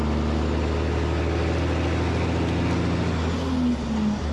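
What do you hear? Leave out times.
A heavy semi-truck diesel engine pulls steadily under a heavy load.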